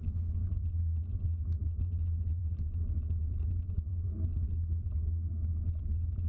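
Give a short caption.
Steady low rumble of a ride on a two-wheeler: wind and motion noise on a camera mounted on the vehicle.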